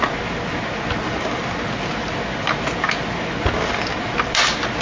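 A few faint paper-handling ticks on a tabletop, then an adhesive tape runner pressed onto a small paper cutout: a sharp click near the end and a short rasp as the tape is laid down.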